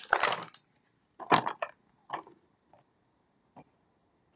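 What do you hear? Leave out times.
Stiff plastic blister packaging crackling and crunching in irregular bursts as an action figure is worked out of its shell.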